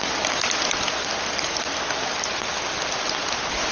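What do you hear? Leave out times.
Precipitation pattering on a surface: irregular light ticks over a steady faint hiss.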